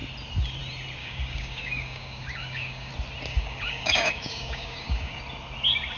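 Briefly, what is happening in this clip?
Songbirds chirping and singing, with a wild turkey gobbler gobbling in the distance.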